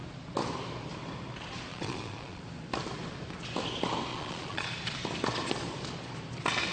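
Tennis ball being struck by racquets and bouncing on an indoor hard court during a doubles rally: a string of sharp knocks about a second apart.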